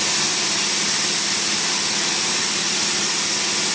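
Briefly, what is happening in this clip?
Log-sawing machine in a sawmill running steadily: an even mechanical hum under a constant hiss, with no clear breaks or separate cuts.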